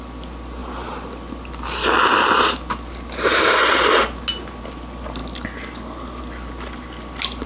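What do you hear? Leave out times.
A person eating cheese ramyun up close.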